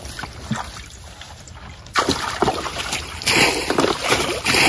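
Shallow muddy water splashing and sloshing as people wade through a half-drained ditch, catching fish by hand. It is fairly quiet for about two seconds, then a run of irregular splashes follows.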